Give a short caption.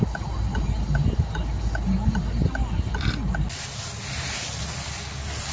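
A sheep's low grunting calls over a faint regular ticking.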